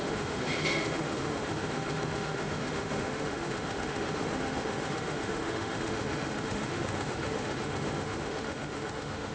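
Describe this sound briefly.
An engine running steadily at idle.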